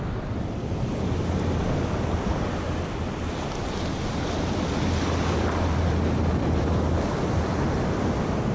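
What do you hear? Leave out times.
Ocean surf washing in shallow water, with wind rumbling across the microphone.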